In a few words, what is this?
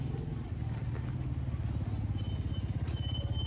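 motorbike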